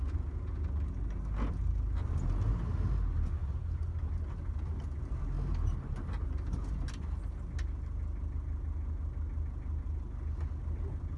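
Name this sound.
4x4 engine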